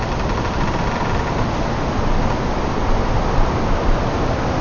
Rue de Beauregard, Saint-Bonnet-le-Chastel, France - Scary field recording
Wind, bells, tree craking, strange noises in the evening in the forest. I had to leave I was so scared.
France métropolitaine, France, 28 August 2021